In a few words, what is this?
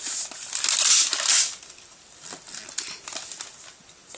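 handling noise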